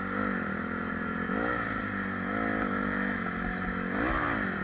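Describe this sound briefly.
Honda CRF four-stroke dirt bike engine running under the rider, its pitch rising and falling repeatedly as the throttle is worked over rough, muddy ground.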